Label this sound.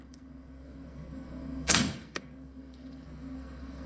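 pistol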